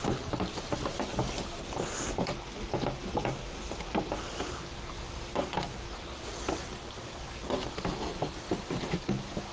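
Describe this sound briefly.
A large knife cutting through a dry-aged ribeye's dried outer crust on a metal sheet pan, with irregular sharp clicks and taps as the blade scrapes and meets the pan.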